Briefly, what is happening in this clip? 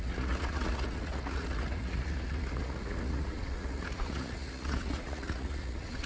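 Wind rushing over a helmet or chest camera's microphone as a downhill mountain bike rolls fast over a dirt trail, with many short knocks and rattles from the bike over rough ground.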